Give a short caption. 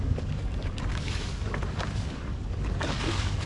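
Wind rumbling on the microphone over water slapping and lapping against moored gondolas and their wooden mooring poles, in irregular washes with scattered small knocks.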